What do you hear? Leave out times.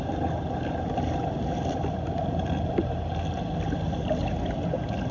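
Floodwater draining in a whirlpool down an unclogged storm drain: a steady, low rush of water.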